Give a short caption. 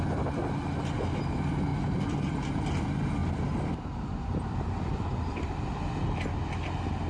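Shantui DH17 crawler bulldozer's diesel engine running steadily under load while pushing wet earth.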